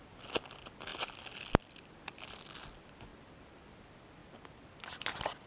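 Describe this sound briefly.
Crinkling and crackling of a plastic padded mailer being handled, in irregular bursts with scattered sharp clicks and rustles.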